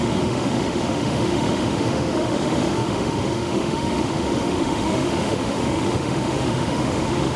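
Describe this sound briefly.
Cessna 172 Skyhawk's piston engine and propeller droning steadily, heard from inside the cabin, with a broad rushing hiss of airflow over the airframe.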